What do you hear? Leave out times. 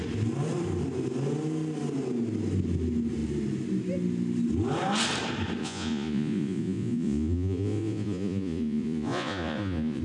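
Lamborghini Huracán LP580-2's 5.2-litre V10 running through a newly fitted Fi Exhaust catless, straight-through valvetronic system. Just after starting it idles steadily.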